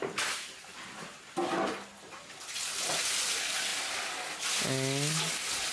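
Water running steadily, a continuous hiss that starts about three seconds in.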